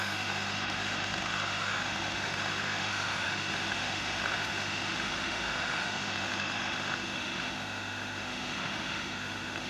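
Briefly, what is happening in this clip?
Philips BF401A valve radio's loudspeaker giving a steady low hum under even static hiss while tuned on medium wave between stations, with no clear signal. The hum is the power-supply ripple hum that an added ripple filter failed to cure.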